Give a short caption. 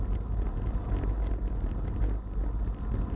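Steady wind rushing over a bike-mounted action camera's microphone and tyre rumble from a road bike riding in a group at about 40 km/h, with frequent small clicks and knocks from road vibration.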